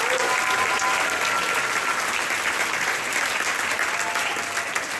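Audience applauding a school choir, with a few voices calling out over the clapping. The applause slowly fades.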